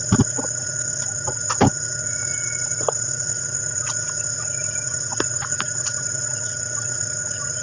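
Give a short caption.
A steady high insect drone.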